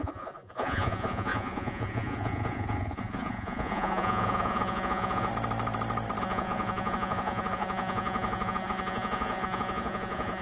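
Chicago portable generator's small two-stroke engine on a cold start. A pull of the recoil cord, then it catches about half a second in and runs unevenly. About three and a half seconds in it grows louder and settles into a steady run, with its leaking carburetor patched with duct tape and zip ties.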